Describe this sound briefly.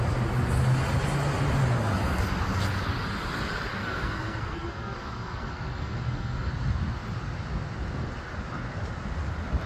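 Steady rumble of a jet aircraft landing and rolling down the runway.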